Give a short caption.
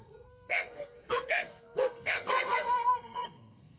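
A puppy and dogs barking over and over in quick clusters of short barks, some of them held longer as drawn-out yelps.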